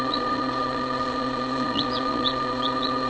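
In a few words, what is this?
chicks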